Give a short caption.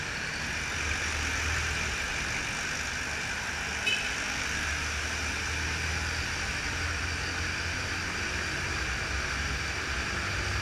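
Onboard sound of a Yamaha Fazer 250 motorcycle riding in wet traffic: its single-cylinder engine runs under steady wind rush, with scattered sharp clicks in the first part.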